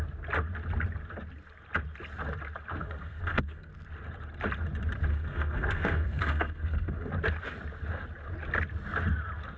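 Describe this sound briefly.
A Laser dinghy sailing through choppy water: water rushes and slaps against the hull, with sharp knocks now and then, over a steady low wind rumble on the deck-mounted microphone.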